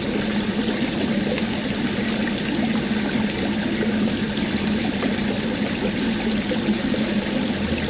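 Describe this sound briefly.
Steady, even rushing noise like running water, with a low hum underneath that holds one pitch throughout.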